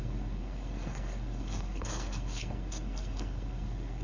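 Thin Bible pages rustling faintly as they are turned and handled, a few short papery crackles from about a second in, most of them near the middle.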